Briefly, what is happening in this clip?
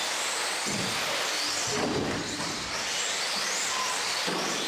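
Radio-controlled off-road cars racing on a carpet track: a high whine of their motors rising and falling in pitch as they speed up and slow down, with a few louder, lower surges.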